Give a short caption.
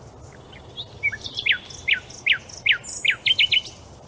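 Songbird singing in bursts of rapid trills and quick falling notes.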